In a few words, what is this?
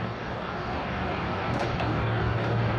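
wrench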